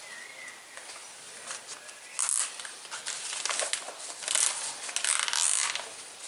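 Green plastic tarpaulin rustling and crinkling in short bursts as it is pulled and gathered over the top of a pole, the loudest about two seconds in and a longer one near the end.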